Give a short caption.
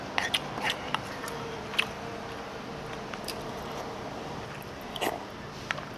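Eating sounds: chewing, with scattered light clicks of utensils against dishes, over a steady low hum of room noise.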